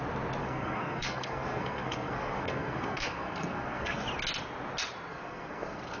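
Sharp metallic clicks and clacks from a Weihrauch HW97K .177 underlever spring-piston air rifle being cocked. There are about nine clicks, loudest about halfway through, with a quick cluster shortly before the last one, over steady background noise.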